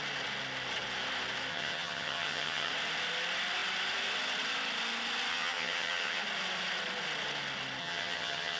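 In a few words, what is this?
race car engine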